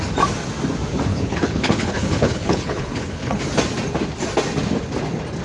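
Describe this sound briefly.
Passenger coach wheels running over rail joints and the points of a junction yard: a steady rumble with irregular sharp clicks and knocks, heard from the coach's open window.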